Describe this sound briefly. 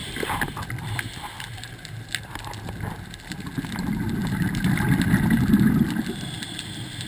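Scuba divers' regulator breathing underwater.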